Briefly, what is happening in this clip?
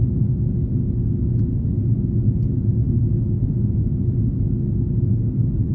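Airbus A330-300 airliner cabin noise in flight: a steady, loud low rumble of engines and airflow.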